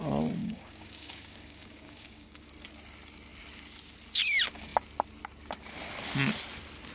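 Rummaging through trash in a dumpster: a quick high squeak, then a handful of sharp clicks and crackles of plastic and packaging, with two brief low vocal sounds from the person digging.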